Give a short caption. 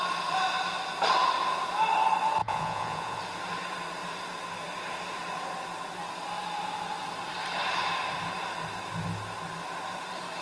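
Ice hockey play in an indoor rink: skate blades scraping on the ice and sticks working the puck.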